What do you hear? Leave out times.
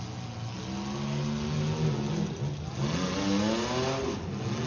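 Engines of several compact demolition-derby cars revving up and down, overlapping one another as the cars push and ram in the arena.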